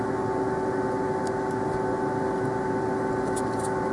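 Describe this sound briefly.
Fume extractor fan motor running with a steady hum.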